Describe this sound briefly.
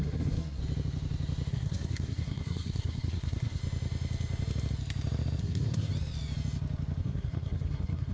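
Quad (ATV) engine running close by, a loud, steady low rumble.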